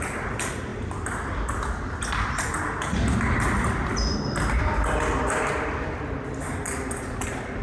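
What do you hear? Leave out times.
Table tennis ball clicking off bats and the table in a rally, many short sharp hits.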